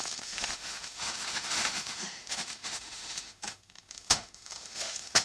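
Clear plastic bag crinkling and rustling against a paper mailing envelope as it is pulled out and handled, dense at first, then quieter with two sharp crackles near the end.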